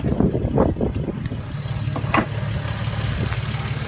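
Toyota Supra's naturally aspirated 2JZ-GE straight-six, fitted with an HKS intake and exhaust, idling steadily just after being started for the first time in a while.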